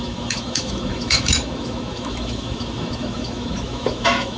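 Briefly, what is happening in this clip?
Light metallic clicks and clinks of guitar strings against the steel bridge of a Squier Affinity Stratocaster as stuck old strings are worked out of their holes.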